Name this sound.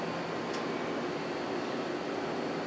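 machine shop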